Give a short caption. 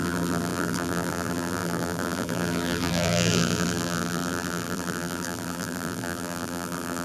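Steady engine noise of passing traffic.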